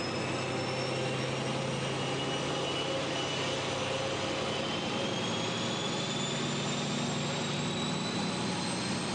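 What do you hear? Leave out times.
HST Class 43 diesel power car under power, its engine running loud and steady, with a high turbocharger whistle that climbs slowly in pitch as the engine opens up to pull the train away.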